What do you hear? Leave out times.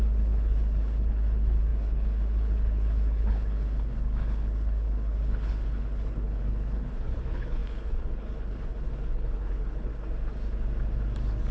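Steady low rumble of a vehicle, heard from inside the car.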